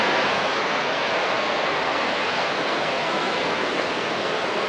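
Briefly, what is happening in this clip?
Steady, even rushing of the Sheep River's fast water and falls, heard as a broad hiss.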